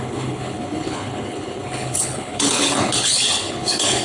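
A perforated steel skimmer scraping and knocking against the inside of a stainless-steel pressure cooker as the cooked potato, peas and tomato are stirred and scooped. After a quiet start there is a click about two seconds in, then a run of scrapes and a sharp knock at the end.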